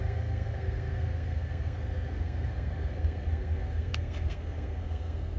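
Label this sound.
machine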